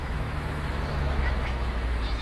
Chaoma Rd., Xitun Dist., Taichung City - Next to the football field
Next to the football field, Many kids are playing football, traffic sound, Binaural recordings, Sony PCM D100+ Soundman OKM II